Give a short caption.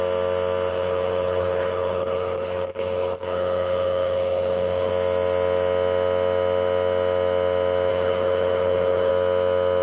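Hyper Tough 3-gallon oil-free air compressor running, its pump motor giving a loud, steady hum.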